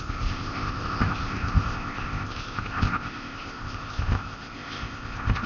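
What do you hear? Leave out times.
Dog scooter rolling fast over a dirt forest trail.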